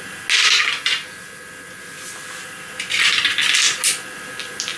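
Dice clicking against the wooden backgammon board and each other as they are picked up and shaken in the hand. There is one sharp click about half a second in, then a short run of rattling clicks between three and four seconds in.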